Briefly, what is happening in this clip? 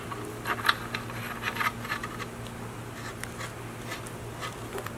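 Half-inch metal pipe fittings being screwed together by hand: clinks and scraping of metal threads.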